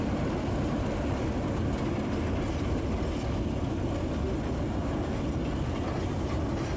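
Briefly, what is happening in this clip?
A freight train of tank wagons rolling past close by, a steady loud rumble of wheels on rail with repeated clicks as the wheels cross the rail joints.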